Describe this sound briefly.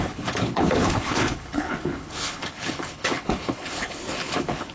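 A plywood sheet scraping and knocking against a wooden cabinet as it is shifted by hand, with irregular clicks and rustles of handling.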